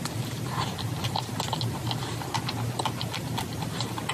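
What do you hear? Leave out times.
Close-up eating sounds: chewing with many small, irregular clicks and taps, over a steady low hum.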